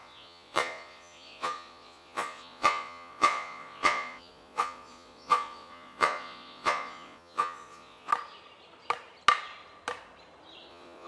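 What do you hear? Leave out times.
A 2x4 striking the spine of a camp knife to baton it down into a hardwood limb.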